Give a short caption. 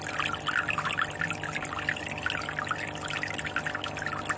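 Aquarium water trickling and splashing steadily, like a filter or spout outflow falling into the tank, with a faint steady hum underneath.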